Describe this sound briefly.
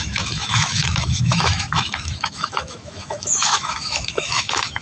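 Gloved hand working and crumbling soil inside a plastic polybag: irregular scraping, crackling and rustling of earth against the plastic.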